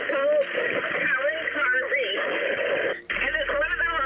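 A diver's voice coming through a full-face-mask underwater communication unit: thin, radio-like speech with everything above the upper midrange cut off, and a brief break about three seconds in.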